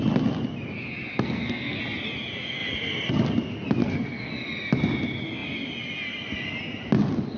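Aerial fireworks display: shells bursting overhead with about eight sharp bangs, several in quick succession three to four seconds in. Each bang trails off in a rumble, over a steady high hiss.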